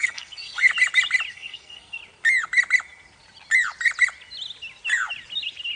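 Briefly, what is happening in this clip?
Jacobin cuckoo (pied crested cuckoo) calling.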